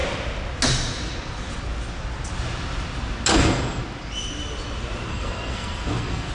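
Two sharp bangs, about half a second in and about three and a half seconds in, the second the louder, over a steady low rumble. A thin steady high tone starts near four and a half seconds in.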